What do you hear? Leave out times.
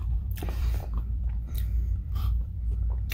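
Close-up eating sounds of a McDonald's Quarter Pounder and fries being bitten and chewed: irregular smacks and crunches from the mouth, over a steady low hum.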